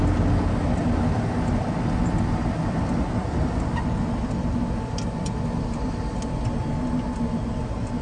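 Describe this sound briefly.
1955 Fargo truck driving, heard from inside the cab: engine drone mixed with road noise.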